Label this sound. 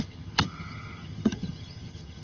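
digging tool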